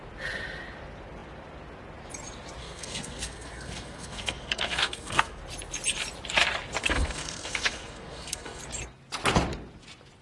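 Keys jangling and clinking in a run of small sharp metallic clicks, then a louder knock about nine seconds in, like a door being opened.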